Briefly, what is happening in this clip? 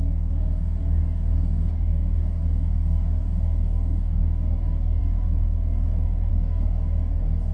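Compact John Deere mini excavator's diesel engine running steadily, heard from inside the operator's cab, with a steady whine over the engine note as the boom is raised.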